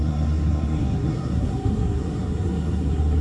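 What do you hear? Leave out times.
Cabin noise inside a Boeing 737 climbing after takeoff: a steady low drone from the jet engines and rushing air.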